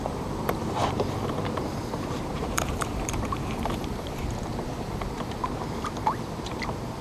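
Baitcasting reel being cranked to retrieve the line, giving a few faint, irregular clicks and ticks over a low, steady background rumble.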